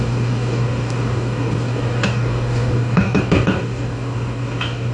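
A wooden spoon knocked four times in quick succession against the rim of a nonstick frying pan, with a couple of fainter clicks around it, over a low steady hum.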